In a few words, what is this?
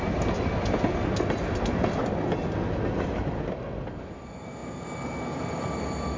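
model train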